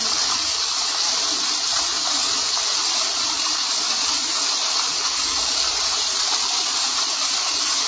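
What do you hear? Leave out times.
Water sheeting down a tall water wall into a basin, with a row of small fountain jets splashing at its foot: a steady rushing and splashing.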